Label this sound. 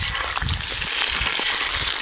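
frying food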